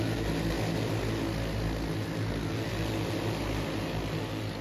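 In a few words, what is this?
racing kart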